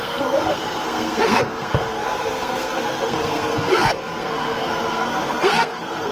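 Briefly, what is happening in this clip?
An engine running steadily at idle, with several loud, sudden sounds over it.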